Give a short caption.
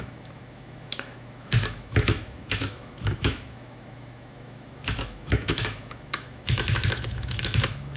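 Typing on a computer keyboard: irregular keystrokes in short runs, with brief pauses between them.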